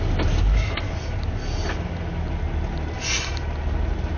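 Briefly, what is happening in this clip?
A truck's cab on the move.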